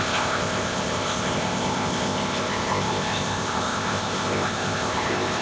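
Chevrolet Silverado pickup's engine running at steady revs while its rear wheels spin in place, throwing off thick smoke.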